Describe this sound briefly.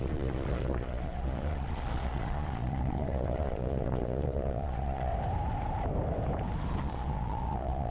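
Wind buffeting the microphone of a camera on a skier moving downhill, with the scrape and hiss of skis on groomed snow swelling and fading with each turn.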